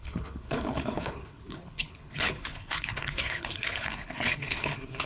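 Foil wrapper of a Pokémon card booster pack crinkling in the hands as it is opened and handled, a run of scattered small crackles and rustles.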